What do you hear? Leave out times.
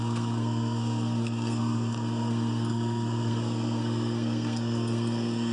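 Steady low hum of idling vehicle engines, holding one pitch throughout.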